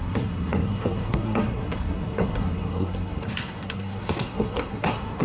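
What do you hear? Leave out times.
Irregular clicks and knocks of hard objects being handled.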